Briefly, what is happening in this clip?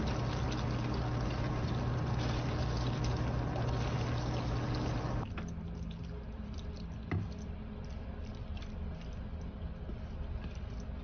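Saucy bracken pasta cooking and being tossed with tongs in a frying pan.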